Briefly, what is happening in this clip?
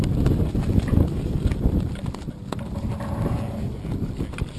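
Wind buffeting an outdoor action camera's microphone.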